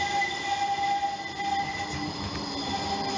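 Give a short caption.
Bombardier Flexity trams passing close by on street track: the wheels rumble on the rails and squeal with a steady high tone on the curve.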